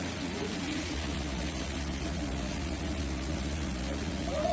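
Steady machinery hum with several held tones, joined about a second in by a deeper drone.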